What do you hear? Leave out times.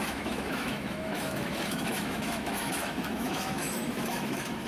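Bangladesh Railway passenger coaches running past close by, their wheels clacking over the rail joints over a steady rumble.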